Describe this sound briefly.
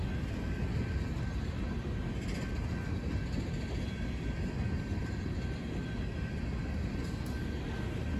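Empty coal hopper cars of a freight train rolling past at steady speed: a continuous heavy rumble of steel wheels on the rails, with scattered clicks over the rail joints and a faint thin wheel squeal.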